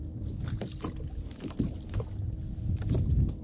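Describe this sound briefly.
Water lapping and slapping against a plastic fishing kayak's hull, with scattered sharp knocks and clicks from the boat and gear, over a faint steady hum.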